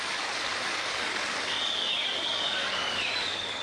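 A large crowd of children clapping and cheering, a dense even wash of noise, with a few high, dipping whistle-like calls in its second half.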